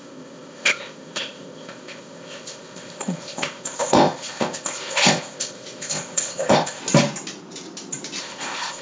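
Dog nosing and picking through dry kibble in a metal food bowl, with several short, loud clatters of kibble and bowl about three and a half, five and six and a half seconds in.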